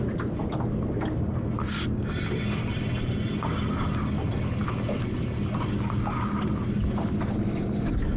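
Water lapping against a small boat's hull over a steady low hum, with wind on the microphone; a short hissing splash about one and a half seconds in.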